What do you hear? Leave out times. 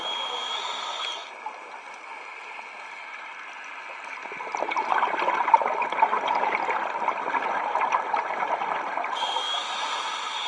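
Scuba diver breathing through a regulator underwater.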